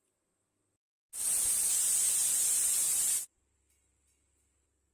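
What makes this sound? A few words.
hiss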